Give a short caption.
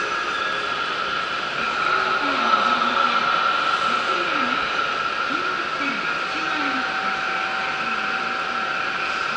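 Train station platform ambience: a steady high whine underneath, with people's voices and passing passengers at times.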